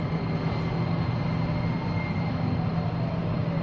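Nagoya Municipal Subway 6050 series train running at a steady speed, heard from inside the car: an even rumble with a faint, thin high tone above it.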